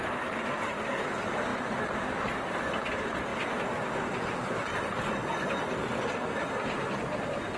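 Narrow-gauge forest railway passenger cars rolling past close by: a steady rumble of wheels on rail with light irregular clicks. The level drops slightly at the very end as the last car goes by.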